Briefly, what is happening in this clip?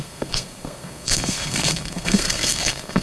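Clear plastic shrink wrap being torn and peeled off a box: scattered crackles and crinkles.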